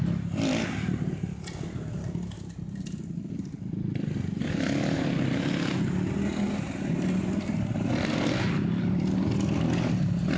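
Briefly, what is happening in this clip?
Small off-road engines of a dirt bike and a quad running, a steady low drone with several brief louder surges of revving.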